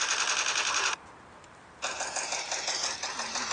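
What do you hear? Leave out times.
Rapid automatic gunfire in two long bursts.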